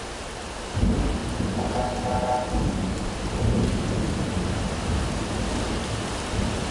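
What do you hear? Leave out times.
Steady heavy rain with deep rolling thunder.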